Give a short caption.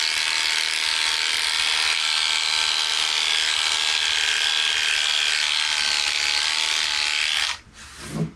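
Heiniger electric dog clipper running with a steady hum while trimming a Shih Tzu's foot.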